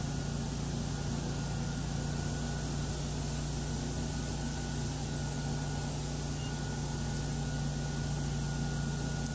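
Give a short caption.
Buffalo Turbine Cyclone truck-mounted debris blower running steadily at full blast. A rush of air over a low engine hum carries a steady high whine, as it blows leaves off the roadside.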